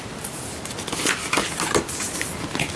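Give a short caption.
Cardboard packaging of a MacBook Air box handled.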